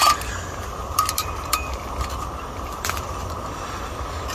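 Just-lit gas lantern being handled: light metallic clinks and taps from its wire handle and fittings, a handful of them at irregular intervals, over a steady low hiss.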